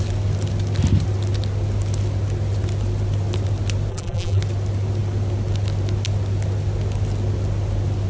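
Djangarian hamster gnawing a crunchy Jagariko potato snack stick: a scatter of small, crisp crunching clicks over a steady low hum, with one low thump about a second in.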